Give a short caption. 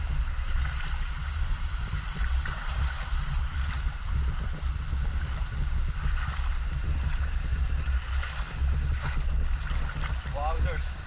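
Creek water heard through a camera in a waterproof housing that is dipped underwater.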